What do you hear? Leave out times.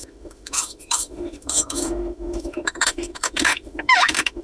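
Metal ladle clinking and scraping against a hot cast-iron dosa tawa as dosa batter is poured and spread.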